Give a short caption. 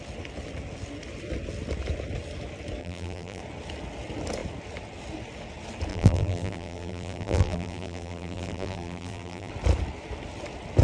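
Steady rush of wind and tyre noise from a bicycle rolling along a paved path.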